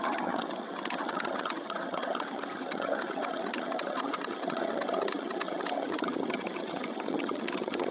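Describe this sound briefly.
Light metallic clicking and ticking of a spanner working the brake line nuts on an ABS hydraulic unit.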